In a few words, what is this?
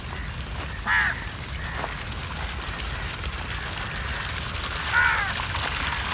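crow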